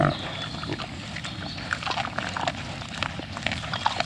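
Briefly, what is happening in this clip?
A herd of wild boar feeding.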